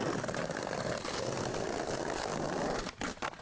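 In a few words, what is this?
skateboard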